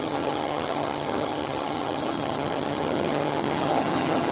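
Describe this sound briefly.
Steady machine hum from an automated pipe-storage rack system.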